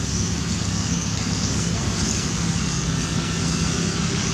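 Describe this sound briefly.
A motor engine running steadily with a low hum, slowly growing louder.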